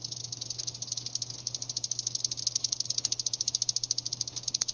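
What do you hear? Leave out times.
Hot oil sizzling in a conveyor deep fryer: a fast, even, high-pitched crackle over a faint steady low hum.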